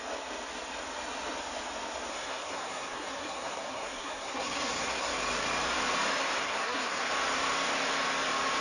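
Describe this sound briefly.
Homemade band sawmill running.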